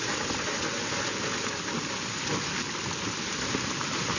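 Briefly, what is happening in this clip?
Hail and heavy rain pelting down on the ground and deck in a dense, steady hiss.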